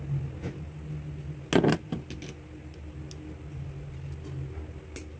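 Light metallic clicks of a car key and a small hammer being handled, with a sharp double knock about one and a half seconds in and a last click near the end, over a steady low hum.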